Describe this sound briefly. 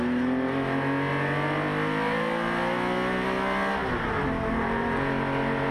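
Porsche 911 RSR racing flat-six heard from inside the car at full throttle, its note climbing through the revs again and again with quick drops at the gear changes.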